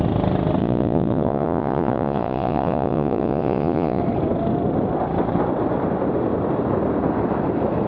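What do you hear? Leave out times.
Rental go-kart running at speed through a lap, its engine note rising and falling repeatedly through the corners, with heavy wind rush on the helmet camera.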